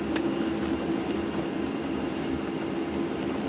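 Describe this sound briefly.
Boeing 747-8i's GEnx engines at taxi power, heard inside the passenger cabin: a steady hum made of several low tones over a constant rush of noise, with a few faint clicks.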